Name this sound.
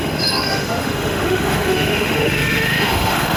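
motorcycle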